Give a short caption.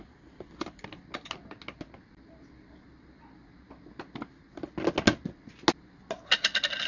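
Kitchen clatter of a ceramic bowl and a metal spoon.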